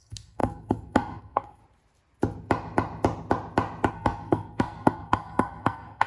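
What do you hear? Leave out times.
Steel cleaver mincing raw pork on a wooden chopping board.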